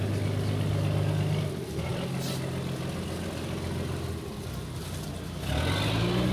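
Boat engine running with a steady low drone. About five and a half seconds in it grows louder and its pitch rises briefly, as if the engine is revved.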